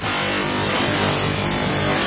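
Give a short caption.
A steady low machine hum.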